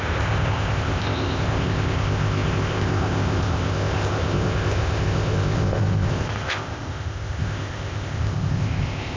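Four-wheel-drive vehicle's engine pulling steadily under load as it crawls over big rocks in low range, its note rising slightly, then easing off about six seconds in. A single sharp knock comes about six and a half seconds in.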